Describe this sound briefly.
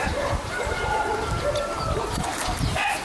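Two cats yowling in a fight standoff: long, drawn-out, wavering yowls.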